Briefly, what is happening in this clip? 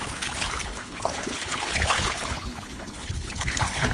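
Water sloshing and splashing with slow, irregular strokes as people wade through a shallow, weedy pond.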